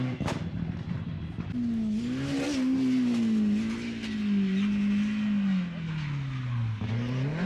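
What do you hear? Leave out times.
Rally cars, among them a BMW E30 and a Volkswagen Golf Mk3, driving hard past one after another, engines revving high. The pitch drops several times as they brake for corners and climbs again as they accelerate through the gears.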